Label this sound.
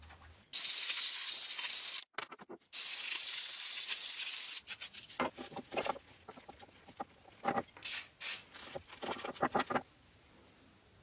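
hiss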